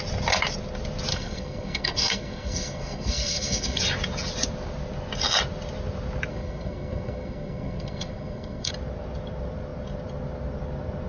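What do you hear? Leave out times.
Rustling and crinkling of a clear sticker being peeled off its backing sheet and pressed onto a paper planner page.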